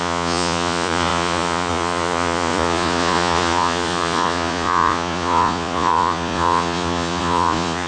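Elephant seals calling: about ten short, rapidly pulsed croaking calls between about three and seven and a half seconds in, over steady surf.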